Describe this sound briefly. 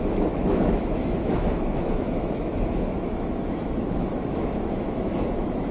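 Moscow metro 81-760/761 'Oka' train heard from inside a passenger car while running: a steady rumble of wheels on rails and running gear, with occasional clicks and knocks from the track.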